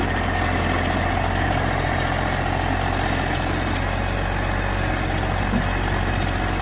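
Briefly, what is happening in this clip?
Massey Ferguson GC1710 compact tractor's three-cylinder diesel engine running steadily at an even speed, with a few brief knocks.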